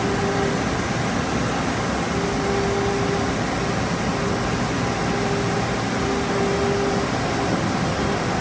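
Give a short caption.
Mori Seiki ZT1500YB CNC lathe running a cut with its coolant spraying, a steady wash of machine and coolant noise.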